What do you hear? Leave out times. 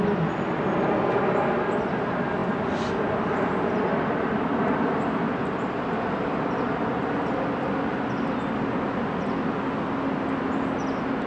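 Distant engine drone over a steady outdoor rumble.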